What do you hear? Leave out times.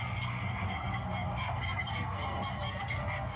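A chorus of many birds calling at once: dense, continuous, overlapping short calls, over a low steady hum.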